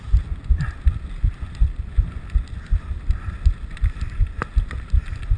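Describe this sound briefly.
Low rumble and rattle of a rigid 29er mountain bike rolling over a gravel road, with frequent irregular thumps and scattered sharp clicks from the rough surface, and some wind on the microphone.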